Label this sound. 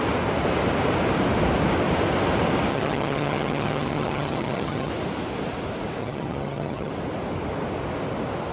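ocean waves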